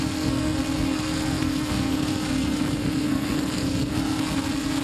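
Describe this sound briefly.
Multirotor drone's electric motors and propellers, heard from a camera mounted on the drone.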